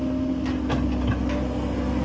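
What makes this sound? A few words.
excavator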